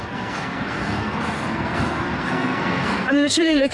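Steady road-traffic noise that slowly grows louder over about three seconds, as of a vehicle drawing near. A woman's voice starts near the end.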